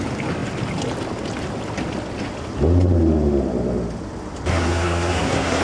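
Boat trailer's wheels rolling into lake water with splashing, over a vehicle engine's steady low note. Earlier, an engine note falls in pitch about three seconds in.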